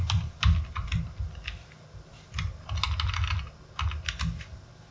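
Typing on a computer keyboard: irregular runs of key clicks with short pauses, one about two seconds in.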